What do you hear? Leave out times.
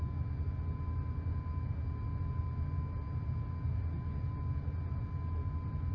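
Airliner cabin noise while taxiing.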